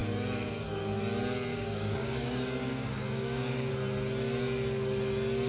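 Small four-stroke engine of a walk-behind paddy reaper running steadily, its pitch shifting slightly a couple of times.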